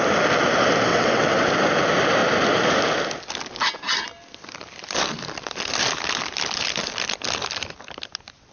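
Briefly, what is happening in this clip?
Camp cooking handling sounds: a plastic freeze-dried meal pouch crinkling and crunching, and a drink being stirred in a collapsible cup.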